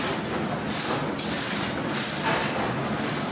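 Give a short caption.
Busy restaurant room noise: a steady rushing din with clinks of metal bowls and utensils against tableware.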